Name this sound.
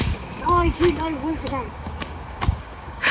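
football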